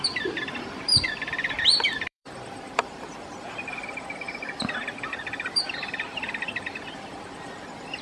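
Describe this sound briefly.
Jungle babblers calling: bouts of harsh, chattering calls.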